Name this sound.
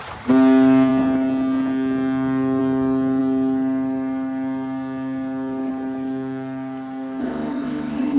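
ship horn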